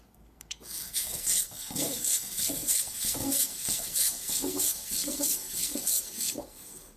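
Bittle robot dog walking on a wooden tabletop: its servo motors whirr and its plastic feet tap in a quick, even rhythm. The walking starts about half a second in and dies away shortly before the end.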